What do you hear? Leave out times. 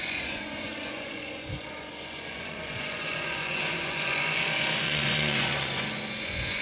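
LaHeli Sniper radio-controlled model helicopter in flight: a steady motor-and-rotor whine whose pitch slides up and down as it manoeuvres.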